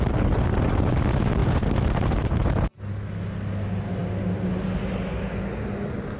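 Wind rushing over an action camera's microphone on a moving motorcycle, heavy and steady. About two and a half seconds in it cuts off abruptly. After that the motorcycle's engine is heard running at a steady pitch, with much less wind.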